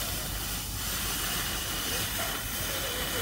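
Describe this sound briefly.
A man breathing out slowly and steadily, a long faint hiss of air, as in a vital-capacity test where the whole breath is let out slowly rather than forced fast.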